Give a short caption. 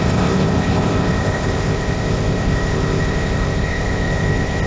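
Helicopter in flight: a steady, unchanging turbine whine and rotor drone, with several constant tones over a heavy low rumble.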